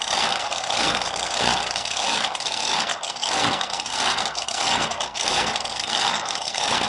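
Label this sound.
drag racing engine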